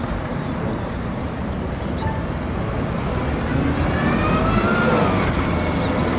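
Single-deck city bus driving through a junction with road traffic: steady engine and tyre noise that grows a little louder about three and a half seconds in as the bus passes close, with a faint whine rising and falling at the same time.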